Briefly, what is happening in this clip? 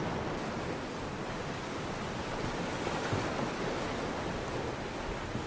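Steady wash of surf and wind, with no distinct calls or other events standing out.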